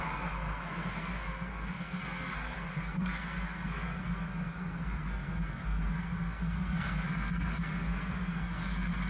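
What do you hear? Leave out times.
Ice hockey play in an indoor rink: skates scraping on the ice over a steady low hum, with a few sharp clacks.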